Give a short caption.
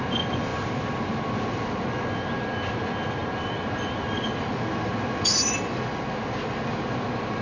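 Double-stack container well cars of a freight train rolling past at close range: a steady rumble of steel wheels on rail.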